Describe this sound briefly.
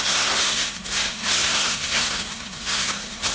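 Thin white tissue wrapping paper crinkling and rustling in uneven bursts as it is pulled open by hand.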